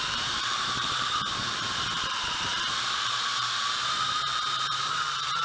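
MJX X101 quadcopter's motors and propellers whining steadily in flight, heard close up from the camera mounted on the craft. The pitch sags a little about two seconds in, then climbs back.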